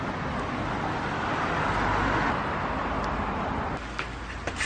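Road traffic: a car passing, its noise swelling to a peak about two seconds in and then fading. Near the end a few short taps come through, fitting footsteps on concrete.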